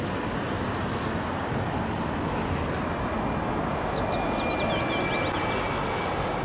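A red double-decker city bus passing close by on a street, a steady wash of engine and traffic noise. A few short high chirps come about halfway through.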